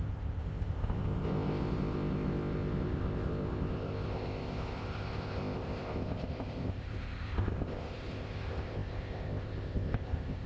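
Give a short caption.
Riding a Yamaha NMAX scooter in city traffic: wind rushing over the camera microphone with the scooter's engine and road noise underneath.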